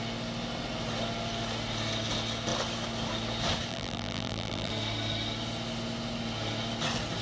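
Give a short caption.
Diesel engine of an Atlas 1704 HD tracked excavator running steadily under varying load as its grab arm works.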